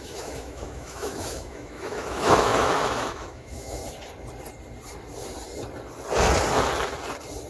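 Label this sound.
powder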